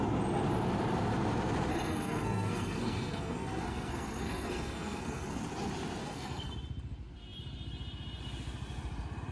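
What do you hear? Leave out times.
Heavy lorry diesel engines running slowly as trucks pull round a tight hairpin bend.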